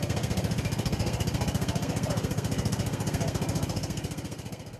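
Motorboat engine running steadily with a fast, even chugging, fading away near the end.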